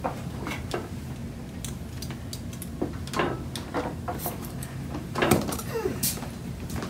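Scattered soft clicks and rustles of elastic athletic tape being cut with scissors and handled, with a louder rustle about five seconds in.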